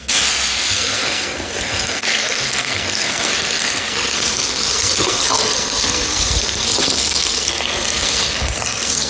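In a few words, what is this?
frying vegetables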